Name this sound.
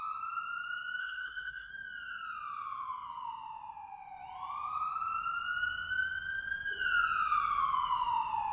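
siren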